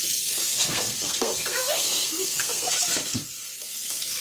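Water spraying from a handheld shower head onto a wet dog in a bathtub: a steady hiss of spray splashing off the fur and tub, easing briefly a little after three seconds.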